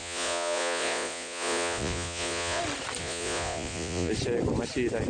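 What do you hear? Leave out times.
Wind buffeting the microphone in an open field, with people's voices calling out now and then.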